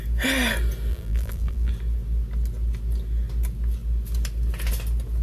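Scissors snipping and a plastic piping bag of icing being handled: faint, scattered small clicks and crinkles over a steady low hum.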